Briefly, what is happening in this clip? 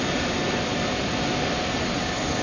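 Steady jet aircraft noise from a parked 737-type government jet.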